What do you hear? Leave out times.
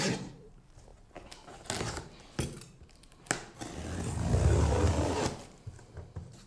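Box cutter slitting the packing tape along a cardboard box's seam.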